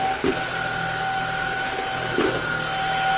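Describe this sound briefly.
Greenote GSC50 cordless stick vacuum running steadily with a constant whine and hiss as its floor head is pushed over carpet and a plastic chair mat, with occasional short knocks and clicks.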